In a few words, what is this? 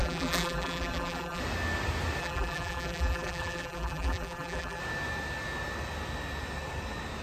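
metro train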